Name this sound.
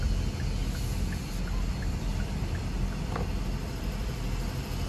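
car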